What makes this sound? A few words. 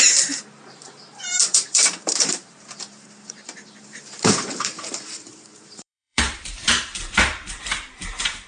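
cat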